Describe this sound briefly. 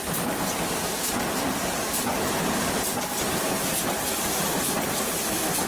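Mechanical punch press stamping small metal drawer-lock parts, striking at a quick, regular pace over a loud, steady hiss of workshop machinery.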